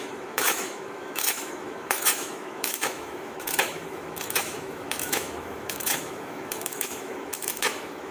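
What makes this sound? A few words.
arc welding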